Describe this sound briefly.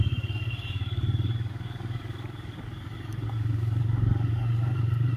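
TVS Raider 125's single-cylinder four-stroke engine running as the motorcycle rides slowly over a rough dirt road.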